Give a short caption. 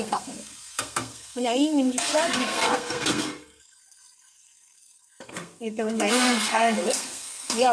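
A steel spoon stirring and scraping potatoes in coconut masala around a nonstick kadai, in spells of squeaky scrapes that waver in pitch, over a faint steady sizzle.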